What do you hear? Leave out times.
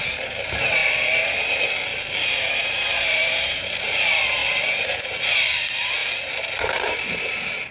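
Coin-eating face bank's small electric motor and plastic gears whirring, the pitch wavering up and down over and over as the chewing mechanism cycles. A few sharp clicks and knocks cut through it.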